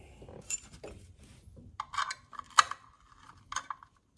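Metal hand-tool clicks and scraping on the timing belt tensioner's threaded rod as it is worked loose under tension: a few sharp clicks, the loudest about three seconds in, with a rasping scrape between about two and four seconds.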